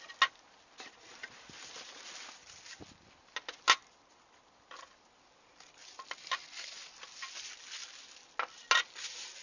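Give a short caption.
Bubble wrap crinkling and rustling as plastic alarm-box covers are unwrapped and lifted out of a cardboard carton, with scattered sharp clicks and knocks of hard plastic being handled and set down.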